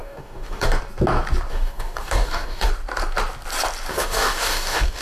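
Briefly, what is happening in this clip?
A cardboard card box being opened and handled.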